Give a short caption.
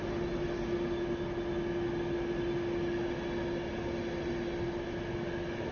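ÖBB night-train passenger coaches rolling steadily past a station platform, wheels on rail.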